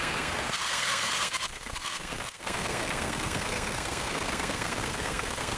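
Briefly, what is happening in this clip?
Large sawmill band saw cutting through a dry teak log: a loud, steady, rasping noise.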